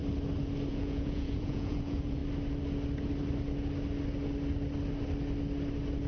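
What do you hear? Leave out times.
Yamaha FZ1's inline-four engine running at a steady highway cruise, a constant even tone, under heavy wind noise on the microphone.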